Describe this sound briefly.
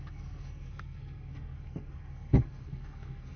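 Pickup truck engine idling, heard from inside the cab as a steady low hum, with a few short knocks.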